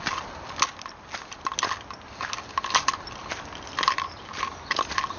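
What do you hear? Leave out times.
Footsteps crunching on a leaf-strewn dirt path at a steady walking pace.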